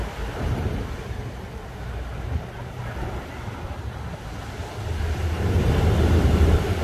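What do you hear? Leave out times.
Small ocean waves breaking and washing up a sandy beach, with wind buffeting the microphone as a low rumble.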